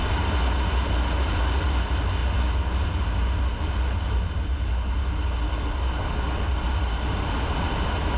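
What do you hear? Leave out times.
Motorcycle riding along at a steady pace: the engine running under a loud, constant low rumble of wind on the microphone.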